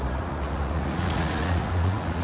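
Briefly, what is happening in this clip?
Steady rumble of road traffic.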